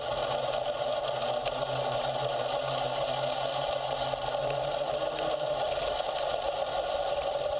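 Motorized off-road skate riding over a dirt trail: its motor runs steadily, with noise from the wheels and frame on the rough ground.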